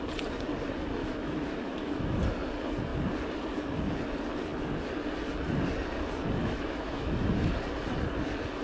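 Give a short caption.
Scott Scale 990 mountain bike rolling along rough, patched asphalt: a steady tyre hum with wind buffeting the camera microphone in low gusts, and a few short sharp knocks from bumps in the road.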